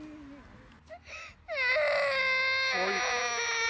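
A young girl crying in one long, loud, high-pitched wail that starts about two seconds in, right after her scoop of ice cream has fallen off the cone onto the grass.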